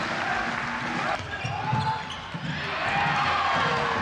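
Live basketball game sound in a sports hall: a ball bouncing on the hardwood court, with players' and spectators' voices around it.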